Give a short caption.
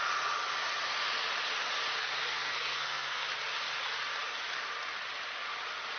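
HO-scale model trains running on plastic roadbed track.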